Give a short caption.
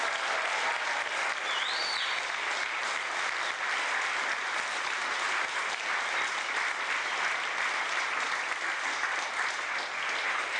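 Audience applauding steadily.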